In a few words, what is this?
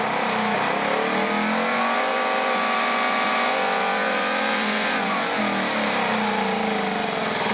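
motorcycle engine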